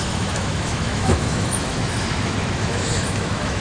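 Steady city traffic ambience: a continuous low rumble of road vehicles, with a brief louder swell about a second in.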